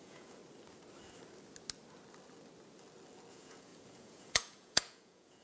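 Click-type torque wrench on a crowfoot clicking as the strut's top nut reaches its set torque of 41 ft-lb: three sharp clicks near the end, after one faint tick about one and a half seconds in.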